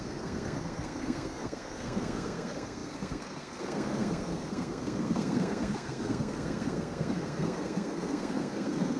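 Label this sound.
river rapids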